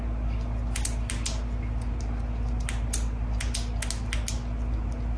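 Small flashlight switch clicked rapidly over and over, about a dozen sharp clicks mostly in close pairs, as the light is cycled through its modes toward its hidden SOS.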